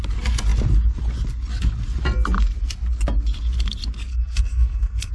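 Wiring being handled and pushed into place under a pickup's dashboard: scattered light clicks and rustles over a steady low rumble.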